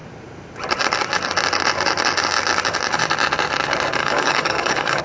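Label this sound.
welder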